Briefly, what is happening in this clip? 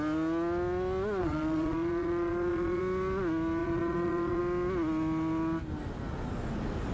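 Kawasaki Ninja 150 two-stroke single under hard acceleration. The engine note climbs steadily through each gear and drops sharply at each of about four upshifts.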